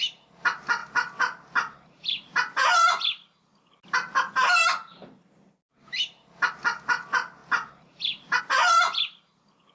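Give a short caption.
Chicken clucking and cackling in about ten regular bouts, each a quick run of short clucks ending in a longer drawn-out call, with silence between the bouts.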